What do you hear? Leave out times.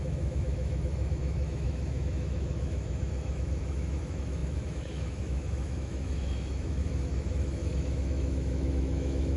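2023 Ford F-150 Tremor's 3.5-litre EcoBoost V6, heard through its dual exhaust.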